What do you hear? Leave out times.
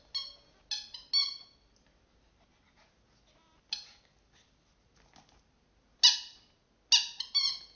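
Rubber squeaky toy squeaking in quick runs of high-pitched squeaks as a Samoyed puppy bites and chews it.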